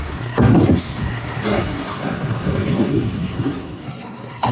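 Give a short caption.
Automated side-loader garbage truck at work: the diesel engine runs steadily while the hydraulic arm lifts and empties trash carts, with repeated metal clanks and bangs as carts are gripped, shaken out and set down.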